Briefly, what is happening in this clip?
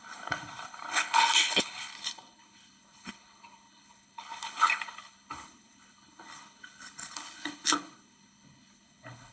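Hands opening a small cardboard box and lifting out a glass shot glass.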